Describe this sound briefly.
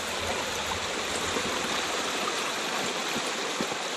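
Shallow rocky stream splashing over a small cascade: a steady rush of water.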